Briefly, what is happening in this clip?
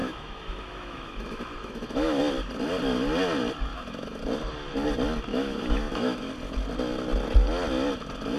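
Dirt bike engine revving up and down as it is ridden hard over rough trail, its pitch rising and falling constantly.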